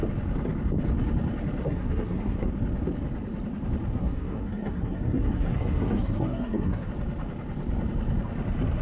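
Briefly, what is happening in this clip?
Small 5 hp boat's outboard motor running steadily with the boat underway, its drone mixed with the rush of water and wind and a few light knocks.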